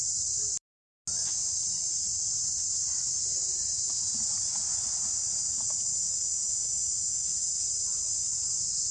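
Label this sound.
insects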